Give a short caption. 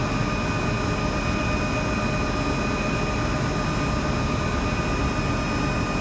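Helicopter in flight.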